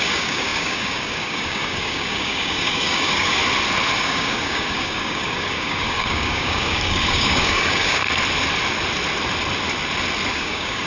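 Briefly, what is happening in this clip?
Whitewater rapid rushing and splashing around a kayak as it paddles through the waves, swelling and easing as it goes. A few short, sharp knocks stand out.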